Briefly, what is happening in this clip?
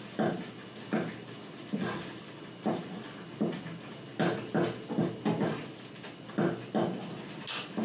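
Kitchen utensils and cookware clinking.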